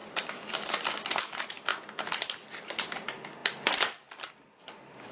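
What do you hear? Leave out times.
Anti-static plastic bag crinkling and crackling as it is handled and pulled open around a circuit board: irregular rapid crackles with a couple of brief lulls.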